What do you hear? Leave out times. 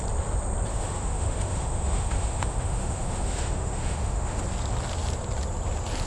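Steady high-pitched drone of an insect chorus, over a constant low rumble.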